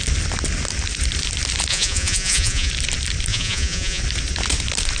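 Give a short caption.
Forge fire crackling: irregular sharp pops and snaps over a steady hiss, with a low rumble beneath.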